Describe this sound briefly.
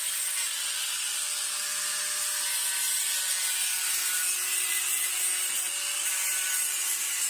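Handheld angle grinder running continuously, its disc pressed against a small rusty vise to grind the rust off. A steady motor pitch under a harsh, even grinding hiss.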